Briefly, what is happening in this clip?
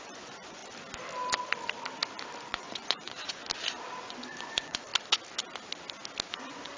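Baby rabbits nibbling and chewing at food: a quick, irregular run of small crisp clicks.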